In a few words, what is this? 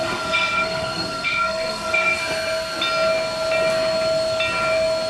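locomotive bell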